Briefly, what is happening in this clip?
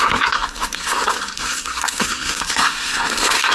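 Clear protective plastic film on a diamond painting canvas crinkling under hands pressing and smoothing it.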